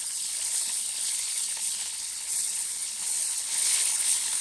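Chicken breast frying in olive oil in a hot pan: a steady high sizzle that swells briefly twice as the breast is turned over with metal tongs.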